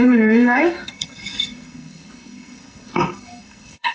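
A brief voice in the first second, then faint clinks of a table knife against a ceramic bowl, and a single sharp knock of cutlery on crockery about three seconds in.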